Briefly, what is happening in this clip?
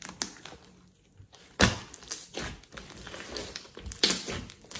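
Hands stretching, folding and squeezing a large mass of glossy slime, making irregular wet crackles and pops.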